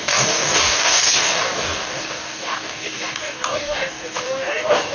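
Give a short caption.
A Chesapeake Bay Retriever barks a few short times.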